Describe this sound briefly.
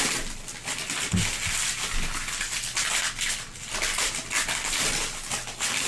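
Foil trading-card pack wrappers crinkling and tearing as packs are opened by hand, with cards handled and set down in stacks, and a few soft knocks on the table.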